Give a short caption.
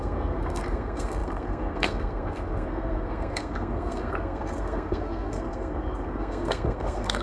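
Close-up eating sounds: chewing and biting with many small wet clicks, over a steady low hum.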